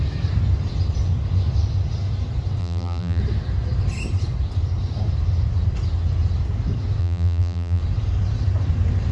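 Street ambience: a steady low rumble of traffic and engines, with a brief sharp click about four seconds in.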